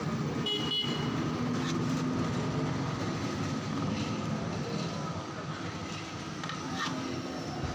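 Steady street traffic noise, with a short high vehicle horn toot about a second in and a couple of sharp clicks.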